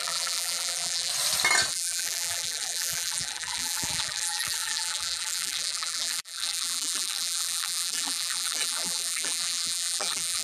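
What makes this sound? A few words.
frying onions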